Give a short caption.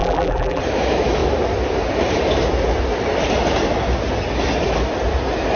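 A loaded freight train hauled by two diesel locomotives passes close by: the engine rumble builds.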